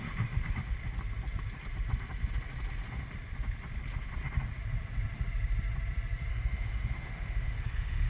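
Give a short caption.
Low, steady wind and road rumble on the camera microphone of a Honda CBR250R motorcycle under way, with the bike's single-cylinder engine running underneath it.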